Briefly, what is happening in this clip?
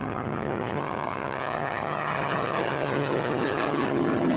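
Saab JAS-39C Gripen fighter jet flying a display, its single Volvo RM12 afterburning turbofan making loud, continuous jet noise.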